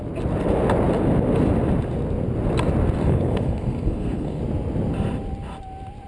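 Wind buffeting an action camera's microphone in paraglider flight: a loud, deep rushing that is strongest in the first half and eases toward the end. A faint steady tone comes in about five seconds in.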